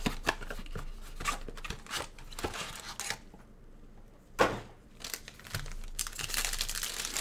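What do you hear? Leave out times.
Foil trading-card pack wrappers and packaging being torn open and crinkled in irregular bursts, with a few sharp clicks.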